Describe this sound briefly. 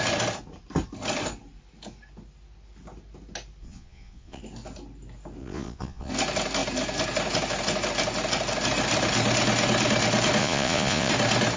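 Jones M949 vintage electric sewing machine stitching a zigzag in two runs.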